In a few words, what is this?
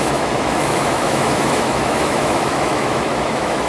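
storm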